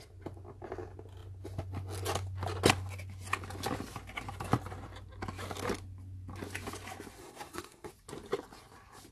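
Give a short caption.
A cardboard box being opened by hand: cardboard and paper rustling and scraping, with scattered clicks as the flaps are pried open.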